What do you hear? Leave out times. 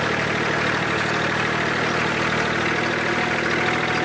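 IMT 539 tractor's three-cylinder diesel engine running steadily while pulling a plough.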